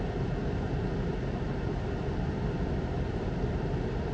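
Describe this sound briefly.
Ninja Speedi multi-cooker running in air-fry mode.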